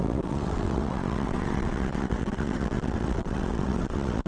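KTM motorcycle engine running steadily at highway cruising speed, heard from the rider's seat, with wind rushing over the microphone.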